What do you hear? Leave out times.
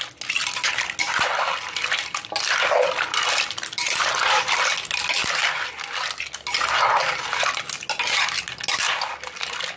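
Metal spoon scraping and clinking against a clay mortar as a seafood salad with cockles in their shells is tossed and mixed.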